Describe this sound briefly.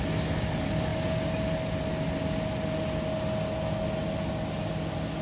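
Large farm machine running steadily through a field harvest: a continuous engine hum and mechanical rumble.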